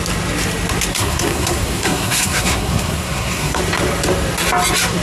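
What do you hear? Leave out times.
Metal spatulas scraping and clicking irregularly against a steel teppan griddle as okonomiyaki is scooped up, over a steady low hum.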